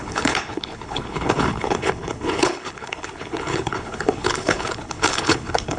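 Thin cardboard packaging panel being torn open by hand, with irregular crinkling and crackling and one sharp crack a little under three seconds in.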